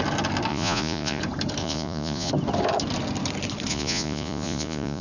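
Gill net being hauled up by hand: irregular clicks, knocks and splashes as wet netting, floats and water come over the side.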